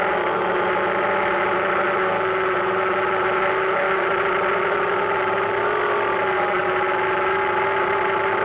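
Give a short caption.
Multirotor drone's electric motors and propellers running in flight, a steady whine of several tones that shifts slightly in pitch now and then as the drone manoeuvres.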